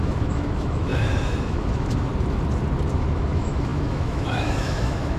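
Steady low outdoor rumble with two faint breathy sounds, one about a second in and one near the end.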